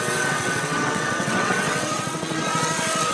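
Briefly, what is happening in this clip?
Synergy N5C radio-controlled helicopter's Nova Rossi REX 57 two-stroke nitro engine and Rail 606 rotor blades in aerobatic flight. The engine and rotor whine rises and falls in pitch throughout.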